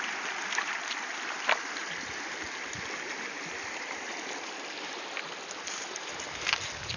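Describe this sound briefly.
A shallow rocky creek running over stones, a steady rushing of water throughout.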